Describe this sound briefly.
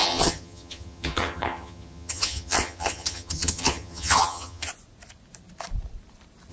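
Glossy slime with small beads mixed in being squished, stretched and kneaded by hand: irregular sticky squelches and crackles, bunched in busier runs with short quieter gaps.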